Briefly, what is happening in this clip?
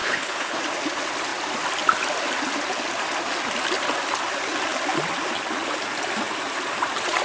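Shallow stream running steadily.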